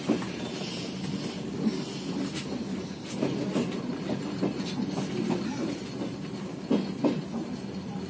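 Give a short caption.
Passenger train running on the rails, heard from inside the carriage.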